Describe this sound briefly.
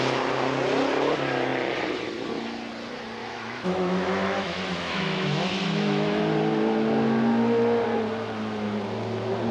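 Small hatchback hillclimb race cars, among them Peugeot 205s, driven hard one after another: engines revving up and dropping back with gear changes and braking, quieter gaps between cars. Tyres hiss through standing water.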